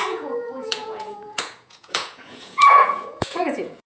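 People's voices in a small room, with several sharp clicks and a short loud high-pitched cry about three seconds in.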